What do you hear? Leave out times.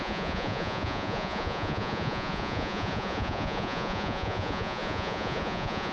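Steady rush of wind over a roof-mounted camera's microphone on a truck driving at highway speed, mixed with the hiss of tyres and spray on the rain-soaked road.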